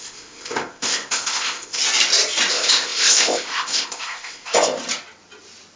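Styrofoam packing blocks being pulled out of a cardboard box, scraping and squeaking against each other and the cardboard in a run of irregular rubs, with one louder scrape near five seconds in.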